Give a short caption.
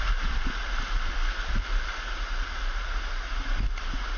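Water of a cascading waterfall rushing and gurgling over rock right beside the microphone, with a deep rumble and many short knocks and splashes.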